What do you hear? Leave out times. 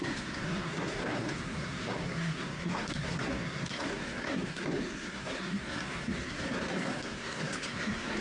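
Rain falling.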